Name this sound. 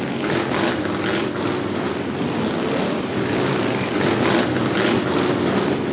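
motorcycle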